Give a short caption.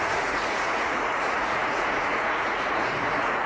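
A large audience applauding.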